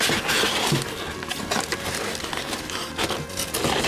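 Cardboard scraping and rustling as a folded cardboard insert is slid out of a box, with a few sharp cardboard clicks and knocks, the loudest about a third of a second in.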